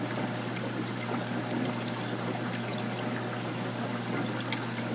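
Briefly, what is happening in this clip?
Reef aquarium water circulating and trickling steadily, over a steady low hum.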